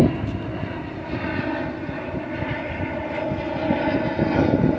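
A steady engine drone, several held tones together over a low rumbling noise, with a brief louder bump right at the start.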